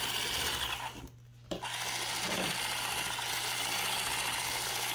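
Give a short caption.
Handheld electric whisk running steadily, beating flour into a batter of egg whites, sugar and melted butter in a stainless steel bowl.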